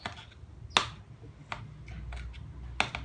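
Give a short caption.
Metal spoons clinking and scraping against ceramic bowls, with chewing, as two people eat; the sharp clinks come at irregular intervals.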